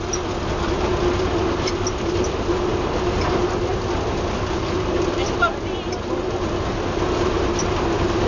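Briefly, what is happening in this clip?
Tour boat's engine running with a steady drone.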